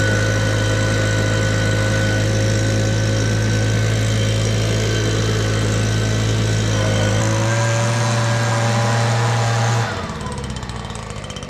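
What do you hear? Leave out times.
Petrol leaf blower running at a steady high speed, blowing air into a mink's den among the rocks to drive the mink out.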